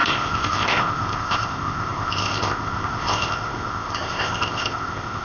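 Light handling sounds from a bowl of popcorn and its snack bag: two sharp clicks about half a second and a second and a quarter in, then a few short crinkles and rustles. A faint steady high hum runs underneath.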